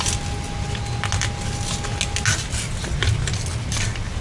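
Baseball card pack wrapper crinkling and tearing as hands peel it open, in faint scattered crackles.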